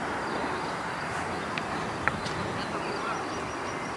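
Steady outdoor background noise around a football pitch, with a short sharp knock a little past two seconds in.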